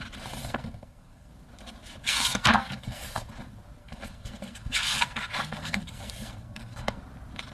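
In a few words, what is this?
page turning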